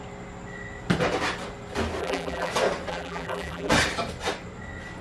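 Parts of a portable mini table saw being handled and fitted into the saw's body: a series of separate knocks and clicks of metal and plastic pieces.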